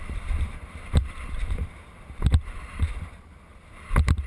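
BMX bike riding over packed dirt jumps, with wind buffeting the GoPro's microphone and tyre rumble, and sharp knocks from the bike about a second in, at two and a half seconds, and twice near the end.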